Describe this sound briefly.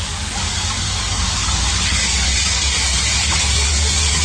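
Twin WDG4 diesel locomotives, EMD two-stroke engines, approach with a loaded coal train: a steady low engine rumble grows louder throughout.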